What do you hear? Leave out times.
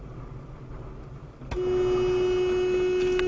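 Steady engine and tyre rumble of a car driving, heard from inside the cabin.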